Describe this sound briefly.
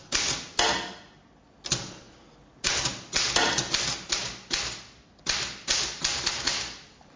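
Typebar office typewriter being typed on by hand.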